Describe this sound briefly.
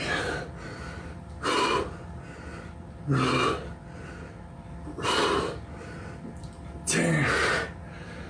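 A man's hard, forceful exhalations, one with each kettlebell swing.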